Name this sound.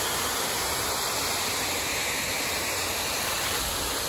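spillway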